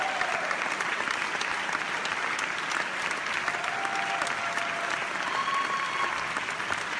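Audience applauding steadily after a percussion ensemble's performance.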